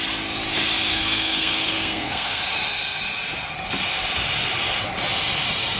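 15-inch gauge 4-6-2 steam locomotive No.7 'Typhoon' moving slowly with loud steam hissing from the cylinder drain cocks. The hiss dips briefly about every one and a half seconds.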